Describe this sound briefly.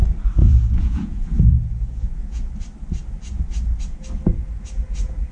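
Micron brush pen stroking on paper while inking hair.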